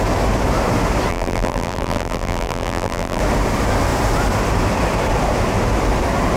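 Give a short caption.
Indoor surf simulator's pumped sheet of water rushing steadily up the artificial wave, an unbroken loud rush of water.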